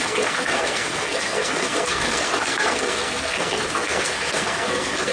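Steady rush of running water in the background, with a few faint clicks.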